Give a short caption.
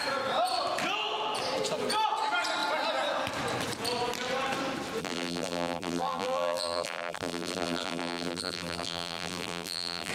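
Live indoor basketball game: a basketball bouncing on the hardwood court, short high sneaker squeaks and players' voices, all echoing in a gym.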